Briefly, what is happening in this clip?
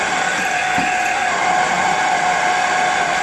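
Bench pillar drill running with a steady whine while its twist drill bores the steam hole down through a model traction engine's steam chest casting.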